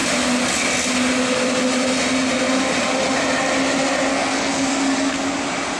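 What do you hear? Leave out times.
Electric-hauled S-Bahn train of double-deck coaches pulling away, with rail and wheel noise and a motor hum that rises slightly in pitch.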